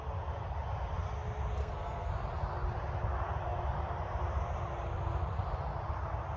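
Steady outdoor background noise with a fluctuating low rumble and a faint drone that drifts slowly lower in pitch; no club strike is heard.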